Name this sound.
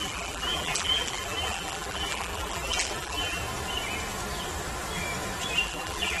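nestling bird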